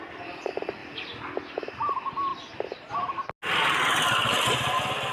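Open-air ambience with a few short bird chirps and scattered light clicks. After a sudden cut about three seconds in, it gives way to a louder, steady rushing noise.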